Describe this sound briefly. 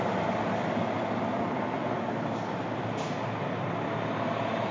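A 2005 MCI D4500 coach's Detroit Diesel Series 60 EGR diesel engine, driving an Allison B500R automatic transmission, comes up and passes close on wet pavement.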